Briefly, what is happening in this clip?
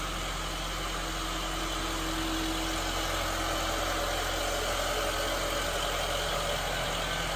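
An amusement park train locomotive's engine idling steadily.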